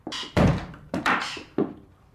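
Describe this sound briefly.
Apples thrown around a small room, hitting the walls and floor: a run of about five hard thuds.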